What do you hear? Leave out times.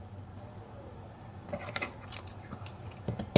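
Scissors snipping open a small soy sauce packet, among scattered clicks and knocks of handling.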